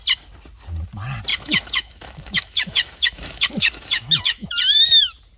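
Parrots calling: a run of short, sharp high chirps, with one longer rising-and-falling squawk about four and a half seconds in.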